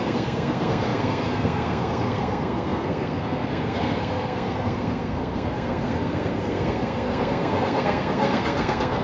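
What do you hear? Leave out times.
Double-stack intermodal train's well cars rolling past on steel rails: a steady rolling rumble of wheels on track, with occasional sharper knocks.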